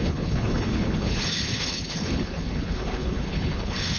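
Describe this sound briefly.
Freight train of autorack cars rolling past over a bridge: a steady low rumble of wheels on rail, with the wheels squealing.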